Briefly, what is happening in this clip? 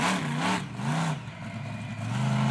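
Monster truck engine revving hard, its pitch climbing and falling with the throttle.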